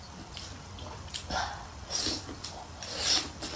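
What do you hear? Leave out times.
Close-miked eating of saucy hot pot tofu skin and rice: wet chewing, slurping and mouth smacks, with irregular sharp clicks.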